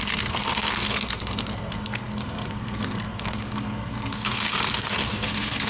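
Small zip-lock plastic bags of diamond-painting resin drills crinkling as they are handled and bunched together, loudest about half a second in and again near the end.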